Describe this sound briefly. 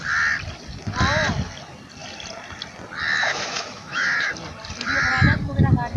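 A crow cawing repeatedly, about seven short caws spread through, over faint people's voices.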